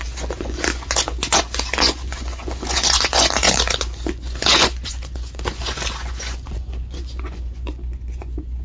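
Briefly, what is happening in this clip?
Paper wrapping rustling and crinkling in quick bursts as hands pull it away to unwrap a handbag's strap.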